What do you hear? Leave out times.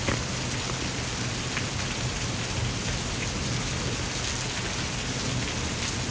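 Paper and plastic packaging crinkling as stationery is unwrapped and handled.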